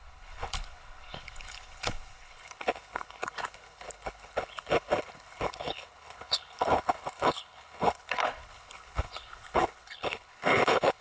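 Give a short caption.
Scattered clicks and knocks of raw rabbit meat being handled and cut with a knife on a wooden cutting board.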